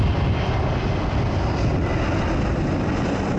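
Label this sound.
jet airliner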